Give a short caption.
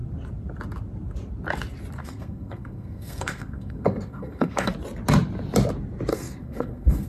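Plastic film being peeled off a packaged tofu tray, with small clicks and rustles as the tray and tofu are handled.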